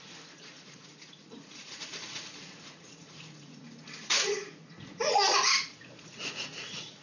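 A plastic air-pillow packing cushion bursts with one sharp, loud pop as it is torn, about halfway through, and a baby's squealing laugh follows a second later.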